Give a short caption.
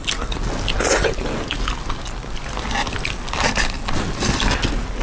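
Cooked starfish being broken apart by hand and eaten close to a clip-on microphone: crackling of the spiny shell as the arms are snapped open, and crunching bites and chewing of the yellow roe inside.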